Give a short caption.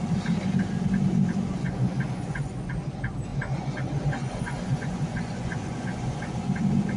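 Semi truck's engine and road noise droning inside the cab while driving.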